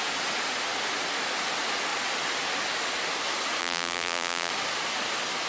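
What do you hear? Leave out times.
Atlantic Ocean surf breaking on a sandy beach: a steady, unbroken rush of waves with no separate crashes standing out.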